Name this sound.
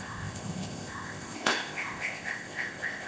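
pot lid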